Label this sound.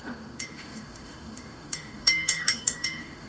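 paintbrush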